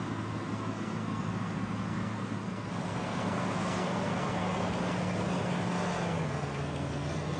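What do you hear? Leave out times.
Heavy diesel engines of a Fiat Hitachi crawler bulldozer pushing soil and a John Deere 8110 tractor pulling an earth scraper, running steadily under load.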